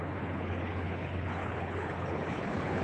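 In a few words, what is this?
ocean waves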